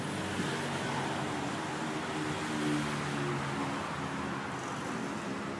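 City street traffic: a motor vehicle's engine running close by over a steady hum of traffic, swelling a little about three seconds in.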